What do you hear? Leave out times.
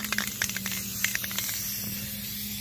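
Aerosol spray can of Rust-Oleum primer sealer hissing as it sprays in passes.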